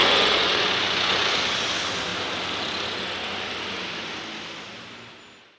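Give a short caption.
Road traffic.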